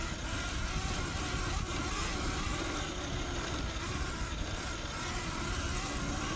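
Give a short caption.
Riding noise from a Talaria Sting electric dirt bike on a loose, sandy dirt trail: wind buffeting the microphone and tyre rumble, steady and loud, with faint steady tones from the drivetrain.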